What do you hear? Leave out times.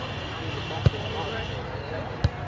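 A football being kicked around on grass.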